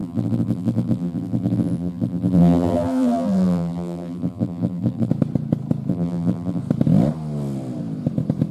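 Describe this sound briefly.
Single-cylinder trials motorcycle engine ticking over as the bike rolls down a slope.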